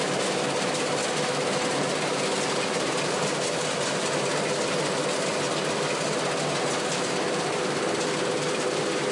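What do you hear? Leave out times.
Feed pellet production line machinery running: a steady, loud mechanical din with a constant hum and scattered faint clicks.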